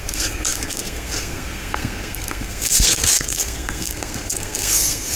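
Computer keyboard keys clicking at irregular intervals as a command is typed and backspaced, with one louder knock about two and a half seconds in.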